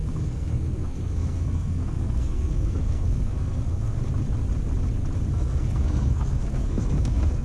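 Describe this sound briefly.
Off-road vehicle driving along a sandy desert dirt track: a steady low rumble of engine, tyres and wind.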